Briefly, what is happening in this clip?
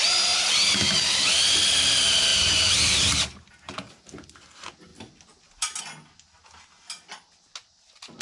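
DeWalt cordless drill/driver running.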